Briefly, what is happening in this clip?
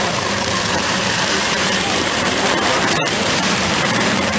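Engines of several demolition derby cars running and revving together, a steady mechanical din under an even haze of noise.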